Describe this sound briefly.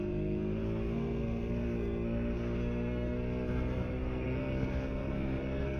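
A 1952 BSA Bantam's small single-cylinder two-stroke engine pulling the motorcycle along the road, with wind on the microphone.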